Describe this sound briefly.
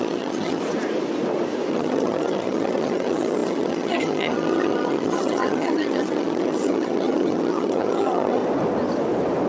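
Steady, loud wind rumble on the camera microphone, with faint distant shouts from the field.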